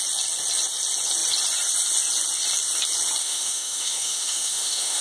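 Hot oil in a kadai sizzling steadily as stuffed eggplants fry in it; a high, even hiss.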